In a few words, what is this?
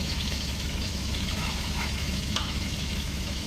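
frying pan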